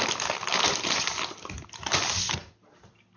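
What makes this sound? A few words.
chip bag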